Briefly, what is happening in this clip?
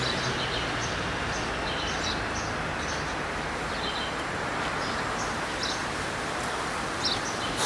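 Steady outdoor background hum with small birds chirping over and over in short, high chirps.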